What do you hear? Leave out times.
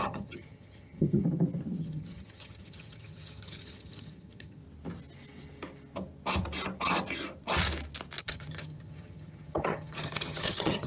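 A knife's spine scraped down a ferrocerium rod over a nest of dry wood shavings to throw sparks.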